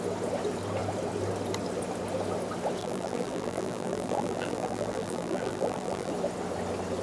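Aquarium water trickling and bubbling, with a steady low hum underneath, as from a running filter.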